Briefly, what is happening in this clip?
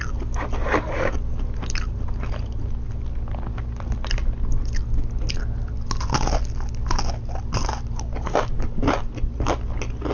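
Close-miked chewing and biting of a chicken wrap: irregular crunches and wet mouth clicks.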